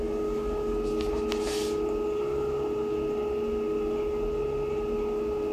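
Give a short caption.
Cruse CS ST RD 185 planetary scanner running during a scan: a steady machine hum with a held mid-pitched tone and a fainter low tone that comes and goes.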